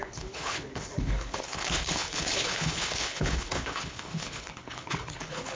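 Hands opening a sealed trading-card hobby box: cardboard and plastic wrapping crinkling and rustling, with a sharp click at the start and a few louder knocks and rustles as the box is handled and its foil packs are exposed.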